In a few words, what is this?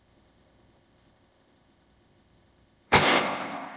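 rifle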